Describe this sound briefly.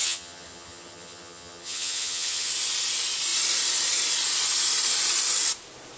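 Aerosol non-stick cooking spray hissing onto chicken drumsticks in a mesh air fryer basket.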